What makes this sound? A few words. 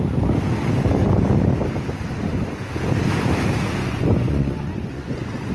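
ocean waves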